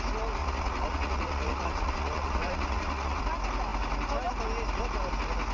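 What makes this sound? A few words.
truck engine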